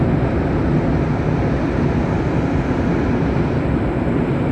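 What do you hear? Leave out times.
Steady roar of ocean surf breaking on a sandy beach.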